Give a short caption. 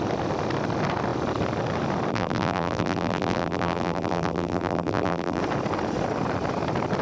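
1993 Honda XR200R's single-cylinder four-stroke engine running steadily as the bike rides along a dirt road, with wind on the microphone.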